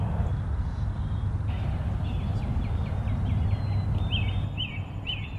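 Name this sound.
bird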